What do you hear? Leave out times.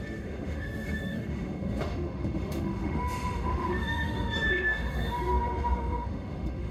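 Norfolk Southern freight train rolling past with a heavy, steady rumble from its cars.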